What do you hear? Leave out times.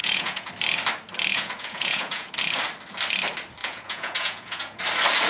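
Ratchet chain binder being cranked on a load chain: a run of ratchet clicks as the handle is swung back and forth, with the chain rattling.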